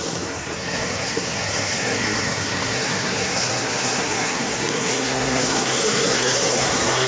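A vehicle engine running steadily at one speed, getting louder over the last few seconds.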